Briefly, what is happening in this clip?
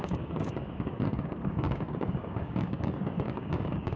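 Fireworks display: aerial shells bursting in a dense, continuous run of bangs and crackling.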